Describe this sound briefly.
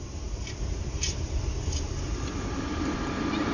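A few light metal clinks and taps as a gloved hand works at a drive enclosure's top and conduit fittings.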